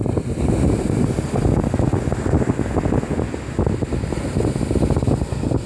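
Wind buffeting the microphone in loud, uneven rumbling flutters, over the wash of small waves breaking on a sandy shore.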